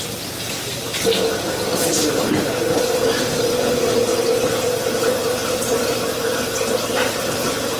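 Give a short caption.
Water running from a sink tap in a steady stream.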